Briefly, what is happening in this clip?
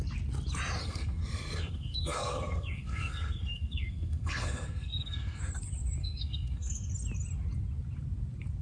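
Birds chirping in the background over a steady low rumble, with a few short noisy bursts spread through the first two-thirds.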